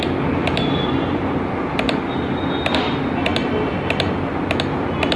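Computer mouse button clicking about ten times at irregular intervals, many clicks a quick press-and-release pair, as the fill tool is applied spot by spot, over a faint steady hum.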